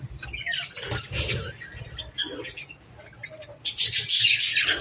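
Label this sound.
budgie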